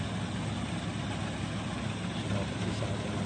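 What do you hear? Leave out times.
Compact rice combine harvester running steadily as it cuts through standing rice, a constant low engine drone.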